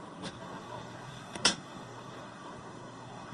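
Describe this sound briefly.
Wire cutters snipping through the bundled output wires of a PC ATX power supply.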